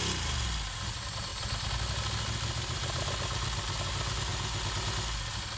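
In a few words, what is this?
motorcycle engine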